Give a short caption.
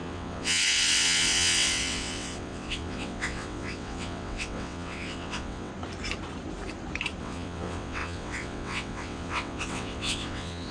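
Small metal spoons clicking and scraping against a miniature steel pan while stirring grated coconut, in light, irregular taps.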